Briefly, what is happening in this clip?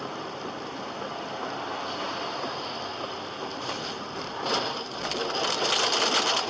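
Road noise of a moving car.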